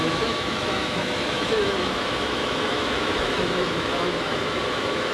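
Audi 2.5-litre turbocharged five-cylinder engine idling steadily, heard close at its oval exhaust tip, with crowd chatter behind.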